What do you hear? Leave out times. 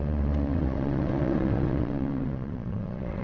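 HGV lorry's diesel engine pulling away from a standstill, heard from inside the cab.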